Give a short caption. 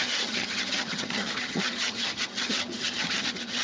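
Paper towel rubbing and wiping a brass combination-lock wheel clean, a continuous scratchy rustle made of many short irregular strokes.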